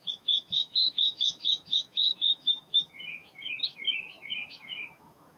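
A songbird singing: a fast run of about a dozen quick, even high notes, then a lower, jumbled warble that stops about four and a half seconds in.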